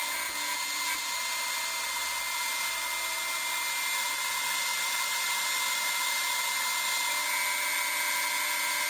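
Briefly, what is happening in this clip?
Home-built CNC milling machine's spindle running a small end mill through a plastic plate: a steady whine with a cutting hiss. Extra whining tones come and go several times as the machine moves through the cut.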